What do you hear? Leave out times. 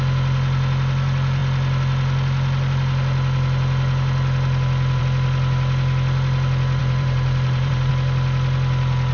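NA Mazda Miata's inline-four engine idling just after a cold start, running on freshly installed hydraulic lifters, with the lifter tick pretty much gone.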